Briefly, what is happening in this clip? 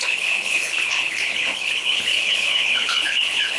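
Steady high-pitched chirping in the background.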